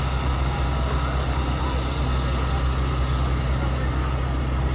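A steady low rumble, like an engine running, over an even outdoor background hiss.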